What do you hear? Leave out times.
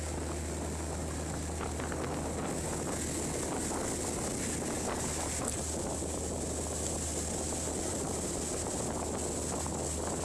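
Small ferry's diesel engine running at a steady drone under way, over the rush of the wake.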